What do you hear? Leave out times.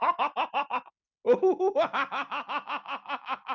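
A man laughing in two long runs of rapid, evenly paced ha-ha pulses.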